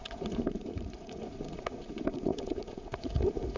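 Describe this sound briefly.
Muffled underwater sound picked up by a camera held below the surface.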